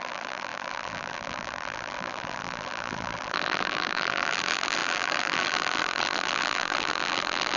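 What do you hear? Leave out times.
Rumbling wind noise on the microphone.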